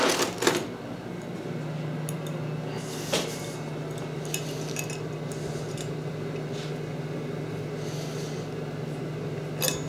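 Hand work on a steel plate assembly: a brief shuffle at the start, a single sharp metallic click about three seconds in, and faint small clinks. A steady low hum comes in about one and a half seconds in.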